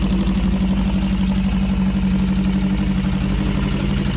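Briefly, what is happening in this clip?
Honda CB550's air-cooled inline-four idling steadily through an aftermarket Moto GP Werks exhaust.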